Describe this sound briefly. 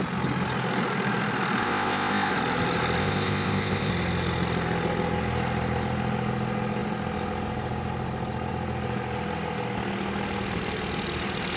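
A 2002 Dodge Ram 3500's 5.9 L Cummins inline-six diesel idles steadily.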